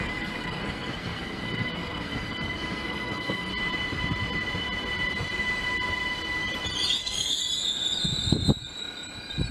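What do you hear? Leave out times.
ÖBB Cityjet electric multiple unit (Siemens Desiro ML) running into a station and braking: wheels rumble on the rails under a steady high squeal.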